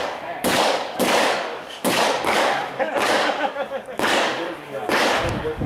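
A string of eight pistol shots fired during a timed IDPA stage, roughly half a second to a second apart, each followed by a fading echo.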